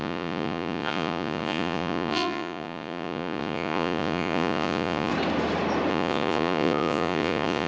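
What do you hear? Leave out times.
Diesel passenger railcar running along the line.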